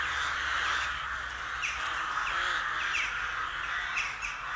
Utena, Lithuania, crows colony
Recorded with ambisonic (ambeo) microphones, so the best listening results will be with headphones.
Utenos rajono savivaldybė, Utenos apskritis, Lietuva, 24 March